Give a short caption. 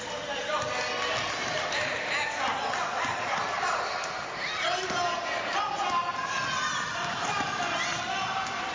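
Basketball bouncing on a hardwood gym floor, set against many spectators talking and calling out at once in a large, echoing hall.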